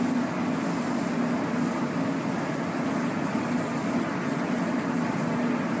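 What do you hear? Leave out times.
A motor-driven machine running steadily: a constant hum over an even rush of air noise.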